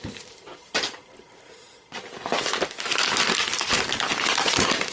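Plastic packaging crinkling and rustling as it is handled, starting about two seconds in after a single click.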